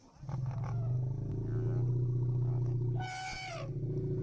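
Indian one-horned rhinoceros calling: a long, steady low moan that starts suddenly, with a short high squeal falling in pitch about three seconds in.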